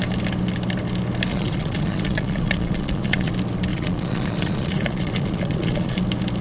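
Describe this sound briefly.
Underwater ambience heard through an action camera's waterproof housing: dense faint crackling and clicking over a steady low hum.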